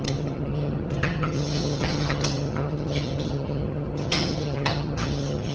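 Sheets of paper being handled and swapped on a desk: faint rustling with a few light taps and knocks.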